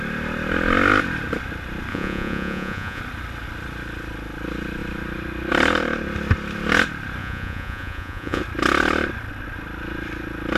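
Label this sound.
dirt bike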